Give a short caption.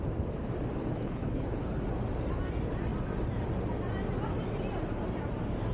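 Steady city street noise: road traffic running below, with passers-by talking.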